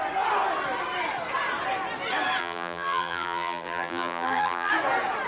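Boxing arena crowd shouting and chattering at ringside during the fight, many voices overlapping.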